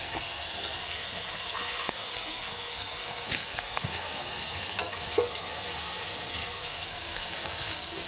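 A steady hiss with a few faint knocks about three and a half and five and a half seconds in.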